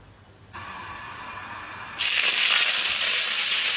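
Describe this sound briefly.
A few brief handling noises.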